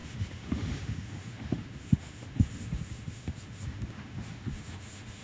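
Marker writing on a whiteboard after a board eraser wipes it: faint, short strokes that come and go, with light taps.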